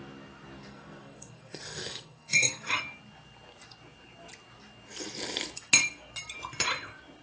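Metal teaspoon clinking against a ceramic mug several times, each clink sharp with a short ring, the loudest about five and a half seconds in. Two short liquid sounds from the drink come in between, one about one and a half seconds in and one about four and a half seconds in.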